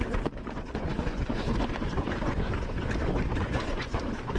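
Wind buffeting the microphone over the rattle of a Marin E2 electric mountain bike riding down rough, rocky singletrack, with tyres rolling on dirt and stones and frequent short knocks and clatters.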